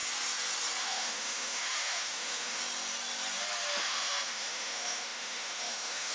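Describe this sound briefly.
Bosch table saw running and ripping through a wide softwood panel: a steady, loud blade-and-motor noise as the wood is fed.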